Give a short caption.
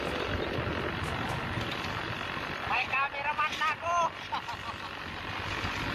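Motorcycle engine of a sidecar tricycle running steadily on the move, heard from the sidecar along with road and wind noise.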